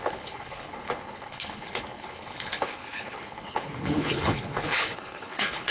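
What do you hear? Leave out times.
Scattered small metal clicks and scrapes as a pick tool works the spring clip off the bottom transmission cooler line fitting on an Allison transmission.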